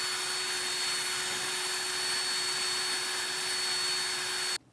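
Power drill running at a steady speed, spinning a mixing paddle in a gallon can of oil-based enamel to stir settled solids back into the paint. It gives a steady whine and stops suddenly about a second before the end.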